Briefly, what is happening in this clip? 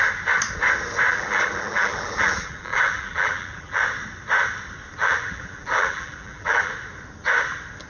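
Simulated steam-exhaust chuffs from an HO-scale model steam locomotive's sound system as it moves off.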